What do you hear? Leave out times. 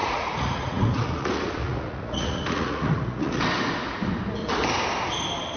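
Squash rally.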